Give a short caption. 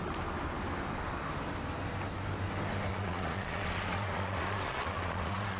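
A motor vehicle's engine running close by outside, a steady low drone that slowly grows louder, with scattered light clicks over it.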